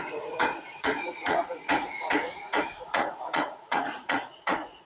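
Steady hammer blows on the steel steering knuckle of a Ford Cargo 1721 front axle, about two to three a second with a metallic ring between strikes. The blows are seating the roller and the adjustment shims in the knuckle's upper end during king pin installation.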